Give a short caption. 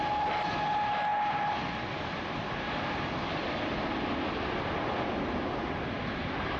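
Airbus A320neo's Pratt & Whitney geared turbofan engines at takeoff power.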